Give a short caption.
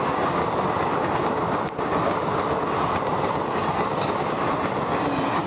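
Indian Railways passenger coaches passing at speed close by, their wheels running loudly on the rails.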